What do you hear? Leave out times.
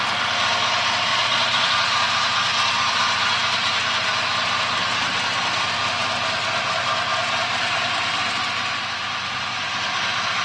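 HO scale model trains running on the layout: a steady mechanical hum with the clatter of small wheels on the track.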